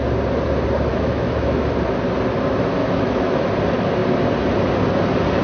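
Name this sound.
electric locomotive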